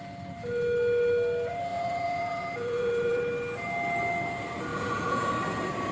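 Railway level-crossing warning signal sounding two alternating tones, each held about a second, over the rumble of a passenger train passing over the crossing.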